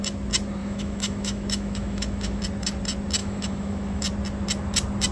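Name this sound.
powder sifter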